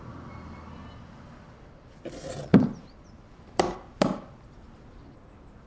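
A leather case handled on top of an upright piano: a short scrape ending in a solid thud, then two sharp knocks about half a second apart.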